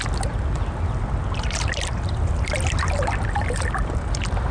I had to have my H4n right on the edge of the rocks to get a good signal which was pretty scary but I really happy with this recording.
23 October 2011